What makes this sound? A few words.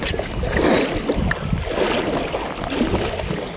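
creek water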